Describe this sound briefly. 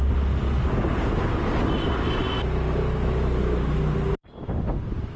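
A motor vehicle engine running with road noise, a steady low hum.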